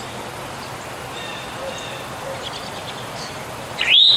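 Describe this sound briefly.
Male eastern towhee giving its alarm call.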